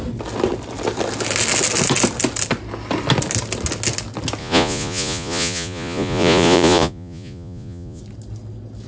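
Packaging crinkling and tearing, handled continuously with a few sharper crackles, then stopping abruptly about six and a half seconds in.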